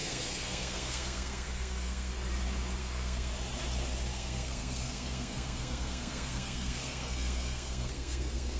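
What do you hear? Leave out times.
A steady low engine hum, running unchanged.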